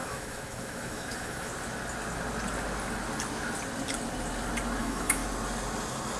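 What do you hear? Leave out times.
Beer being sipped from a glass and swallowed, heard faintly over a steady background hiss.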